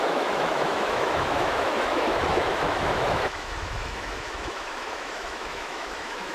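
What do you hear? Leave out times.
Shallow river water rushing over stones as a steady noise.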